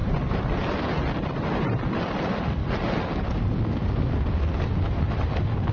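Steady wind rushing over the microphone, with a low road rumble from a moving vehicle.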